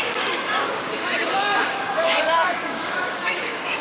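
Footballers' voices shouting and calling to one another on the pitch, heard faintly over an open stadium's background.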